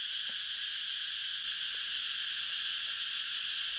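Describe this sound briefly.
Steady high-pitched insect drone with a few soft knocks and short high chirps.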